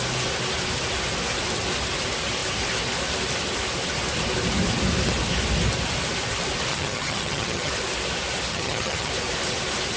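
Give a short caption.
Steady rain during a thunderstorm, an even hiss.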